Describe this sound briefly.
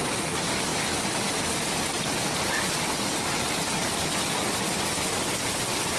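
A downpour of rain and hail: a dense, steady hiss of falling drops and stones.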